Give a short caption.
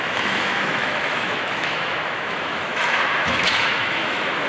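Ice hockey rink during play: a steady wash of skates scraping on the ice and arena noise.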